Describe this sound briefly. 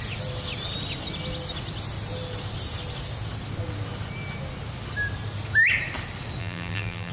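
Northern bobwhite whistling its rising 'bob-white' call several times, each a short whistle that slurs sharply upward, some with a faint lower note just before. A steady high insect trill runs underneath.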